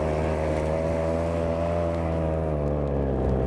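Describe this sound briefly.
Two-stroke 134cc engine of a tracked ski-propulsion unit running steadily under load as it pushes a skier through deep, heavy snow.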